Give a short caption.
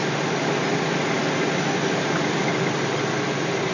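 Heavy truck driving, heard from inside the cab.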